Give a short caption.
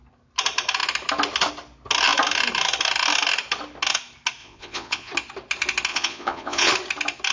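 Plastic toy playset's tower lift mechanism running with rapid, even clicking and rattling, in stretches with short pauses.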